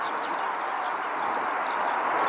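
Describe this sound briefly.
Mitsubishi F-2 fighter's single jet engine at takeoff power on the takeoff roll.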